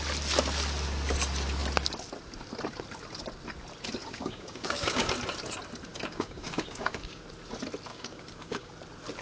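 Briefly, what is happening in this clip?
Water slapping and lapping around a small open boat.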